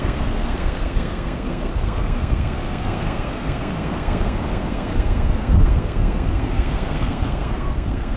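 Surf washing over rocks at the shoreline, with wind buffeting the microphone; a louder low gust of wind noise comes about six seconds in.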